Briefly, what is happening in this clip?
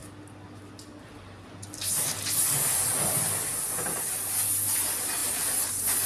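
Garden hose spraying water onto a motorcycle's bodywork.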